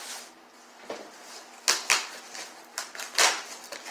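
Cardboard shipping box being opened: packing tape slit and torn, and the cardboard flaps scraped and pulled apart, in a run of irregular scratchy rips with two sharper ones about two and three-and-a-half seconds in.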